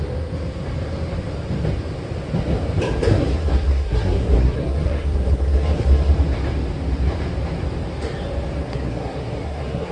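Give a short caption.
Hankyu Takarazuka Line electric train running between stations, heard inside the passenger car.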